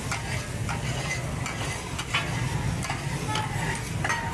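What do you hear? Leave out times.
A knife chopping chicken on a large steel tawa griddle.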